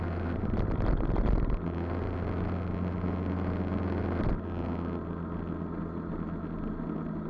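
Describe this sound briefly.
Motor scooter engine running steadily at road speed.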